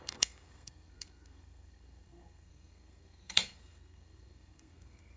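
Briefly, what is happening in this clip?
MDF painting board being handled: a few sharp knocks and clicks as it is tilted and set down on the cups that hold it up.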